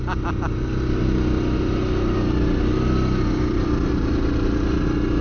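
Yamaha Grizzly ATV's single-cylinder engine running at a steady trail-riding speed, a continuous even drone heard from the handlebars.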